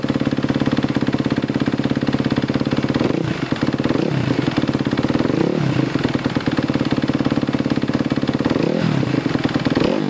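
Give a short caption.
2012 Kawasaki KX250F's single-cylinder four-stroke engine idling steadily while warming up after a cold start.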